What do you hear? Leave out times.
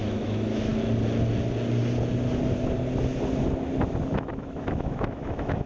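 Bass boat's outboard motor throttling up as the boat pulls away.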